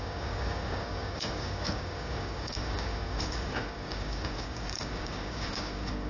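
Scattered sharp clicks and snips of small hand tools, metal forceps and a cutting tool, working on a cattle hoof: about nine irregular clicks, the loudest about one and a half seconds in.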